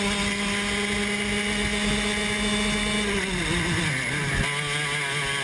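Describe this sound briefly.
Club 100 TKM 115cc two-stroke kart engine at racing speed, heard from the kart itself.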